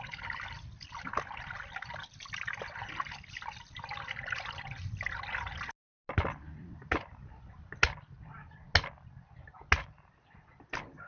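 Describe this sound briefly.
Water sloshing and trickling as pork ribs are washed by hand in a metal wok and left to drain.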